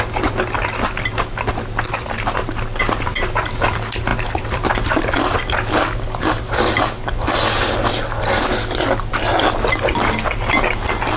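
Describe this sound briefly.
A person eating oil pasta close to the microphone: chewing and slurping, with cutlery clinking on the dish.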